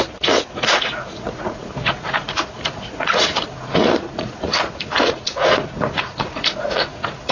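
Close-miked slurping and chewing of potato-starch noodles in a spicy sour soup, in short, irregular wet bursts.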